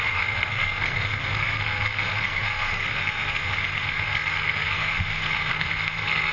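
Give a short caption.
Car driving at a steady pace, heard from inside the cabin: a low engine drone under continuous tyre and wind noise.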